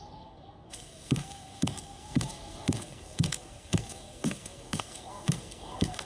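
About ten sharp thumps at an even pace of roughly two a second, starting about a second in and stopping a little after six seconds, over a faint wavering tone. They sound like footstep effects for a walking creature.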